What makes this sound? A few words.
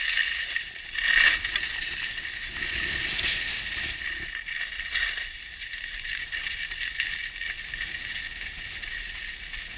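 skis on snow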